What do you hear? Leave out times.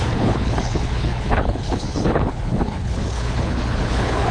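Wind buffeting the microphone over the steady low rumble of a boat motor running at trolling speed, with water rushing in the wake.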